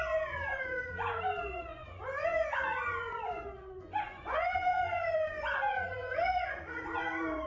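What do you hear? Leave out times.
A yellow Labrador retriever and a brown poodle howling along with a man who howls to them: a long run of loud, overlapping howls, each one sliding down in pitch.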